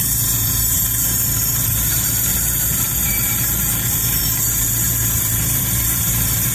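Steady low drone with a light hiss from a running glassblowing bench torch and the studio's equipment, unchanging throughout.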